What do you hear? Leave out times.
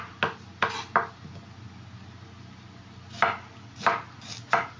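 Chef's knife chopping red onion on a wooden cutting board.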